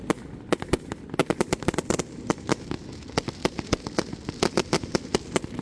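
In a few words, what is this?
fireworks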